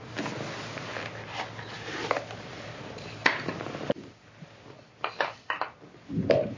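Clicks, light knocks and rustling of hands handling a pair of leather loafers: wooden shoe trees being pulled out and the shoes picked up and moved, with a soft thud near the end.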